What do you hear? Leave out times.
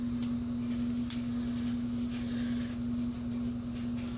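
Washing machine running: a steady hum over a low rumble.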